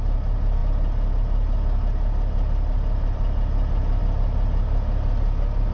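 Peterbilt 379 semi-truck's diesel engine running steadily at low speed, a constant low drone heard inside the cab.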